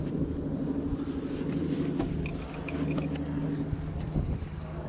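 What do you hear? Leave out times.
A boat motor running with a steady low hum.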